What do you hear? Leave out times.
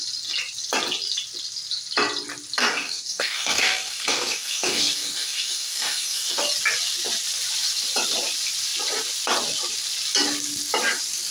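Garlic, onion and bell pepper sizzling in hot oil in a metal wok, with a metal spoon scraping and clinking against the pan many times as they are stirred.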